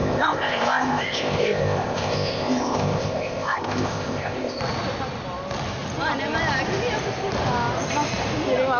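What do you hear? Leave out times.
Basketball game: a ball bouncing on a hard court, mixed with players' and onlookers' shouts and chatter.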